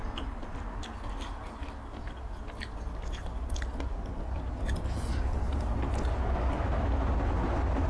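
Close-miked mouth chewing, with small sharp clicks of a boiled egg's shell being picked off by hand. A rustling handling noise grows louder near the end.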